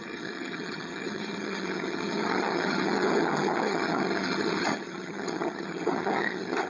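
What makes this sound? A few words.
chainsaw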